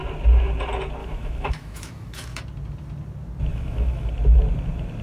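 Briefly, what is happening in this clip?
Loose plastic LEGO pieces being pushed around and picked out of a pile on a hard tabletop by hand: light clattering and rustling with scattered sharp clicks of plastic on plastic, and a few dull bumps against the table.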